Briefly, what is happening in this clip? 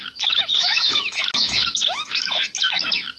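Cut-throat finch singing: a continuous dense run of high chirps and twitters.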